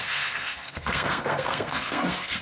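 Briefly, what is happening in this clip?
A hand rubbing and pressing across interlocking foam floor-mat tiles.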